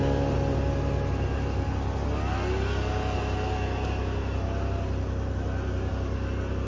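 Snowmobile engine revving hard as the machine pulls away, towing a sled and breaking trail through deep snow. It is loudest at first, rises in pitch again about two and a half seconds in, then settles to a steady, fainter note as it moves off.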